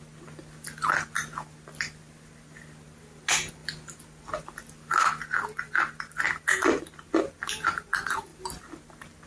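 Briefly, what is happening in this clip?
Biting and chewing of crunchy pieces of baked clay pot dipped in sauce: quick irregular runs of sharp crunches, with short pauses between mouthfuls. A faint steady low hum runs underneath.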